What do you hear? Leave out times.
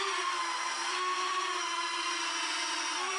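Small quadcopter drone's electric motors and propellers whining, the pitch wavering up and down as the throttle changes in flight.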